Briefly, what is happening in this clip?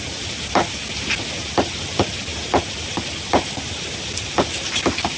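Mungyo soft oil pastel stick dabbing and scraping on paper in short strokes. About a dozen irregular soft clicks over a faint hiss.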